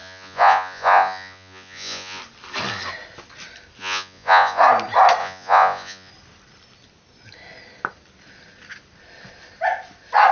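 Small dog barking in short, sharp barks: a couple at first, then a quick run of about four in a row, then a pause and two more near the end.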